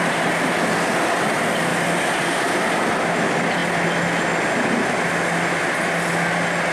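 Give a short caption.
Toronto Rocket subway trains running on the tracks: a steady rolling noise of wheels on rail, with a low hum that comes and goes.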